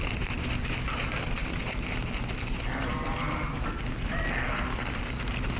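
Rabbits chewing fresh green leaves close to the microphone: rapid small crisp crunching and clicking bites.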